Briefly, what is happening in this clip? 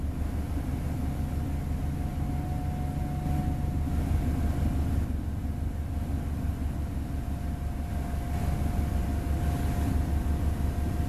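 Motorboat engine running steadily at towing speed: a deep drone with a faint steady whine, over the rush of wake water.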